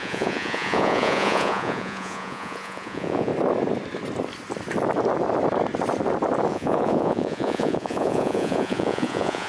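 Wind rushing over the microphone of a camera carried along on a moving bicycle, the rush swelling and easing.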